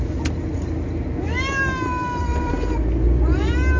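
A cat meowing twice inside a car: a long, drawn-out meow about one and a half seconds in, then a second, rising meow near the end, over the car's low rumble.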